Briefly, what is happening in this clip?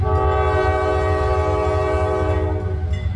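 Diesel freight locomotive drawing its train slowly past, its engine running with a deep rumble while its bell dings regularly.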